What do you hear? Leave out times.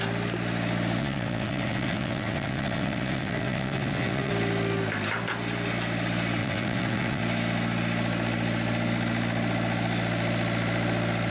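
An engine running steadily with a deep hum, its tone shifting slightly a few times.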